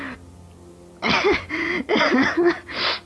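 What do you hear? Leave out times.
A person crying.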